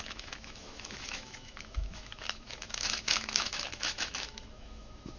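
Small clear plastic packaging bag crinkling as it is handled and shaken open. The crackles are densest about three seconds in, and there is a soft thump about two seconds in.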